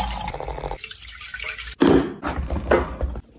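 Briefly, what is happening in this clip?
Water and handling sounds at a bathroom sink while makeup brushes and beauty sponges are washed: a tap running, splashing and wet rubbing in irregular bursts.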